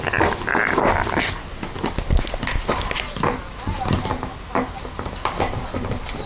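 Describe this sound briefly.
Shiba Inu puppy chewing a green plastic bottle toy: irregular crackling and crunching of the plastic under her teeth, with scattered clicks.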